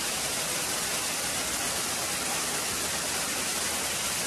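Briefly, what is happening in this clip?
A waterfall's steady, dense rush of falling water.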